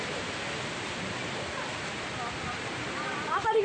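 Steady rushing storm noise of wind and rain. A voice begins near the end.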